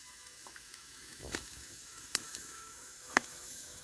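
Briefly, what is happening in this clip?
Moose-meat skewers sizzling on a steel grill grate over a wood fire.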